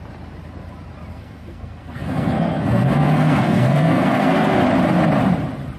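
Toyota Land Cruiser 100 revving up while its wheels spin in a shallow riverbed, churning and spraying water. The revs start about two seconds in, climb and fall over about three and a half seconds, then drop away near the end.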